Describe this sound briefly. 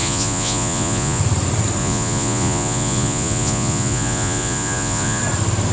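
Steady high-pitched insect chorus, a continuous trilling drone that runs without a break, over low outdoor ambience. A few faint clicks sound above it.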